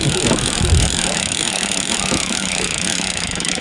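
Conventional line-counter multiplier reel being cranked to wind in fishing line, giving a steady, finely ticking whirr. There is a low bump about a second in.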